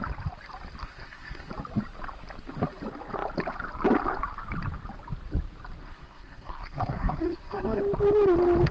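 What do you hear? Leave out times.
Muffled underwater water noise around a submerged camera, sloshing and gurgling as the snorkeler moves.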